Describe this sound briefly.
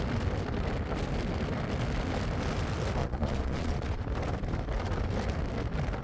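Steady rush of wind buffeting the microphone, mixed with the road noise of a moving vehicle.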